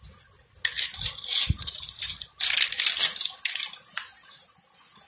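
Onion skin being peeled off with a small knife, in several short tearing bursts, with a brief dull bump about a second in.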